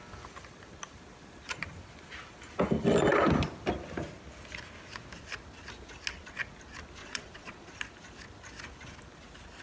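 Small plastic clicks and rubbing as the air filter is worked off a Stihl MS 290 chainsaw, with one louder scrape lasting about a second, about three seconds in.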